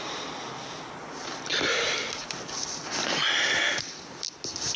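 A person sniffing and breathing hard in short noisy bursts, with a few sharp clicks near the end.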